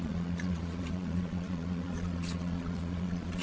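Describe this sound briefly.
A steady low hum runs throughout, with a few faint clicks and scrapes of plastic forks against a foil plate of chow mein.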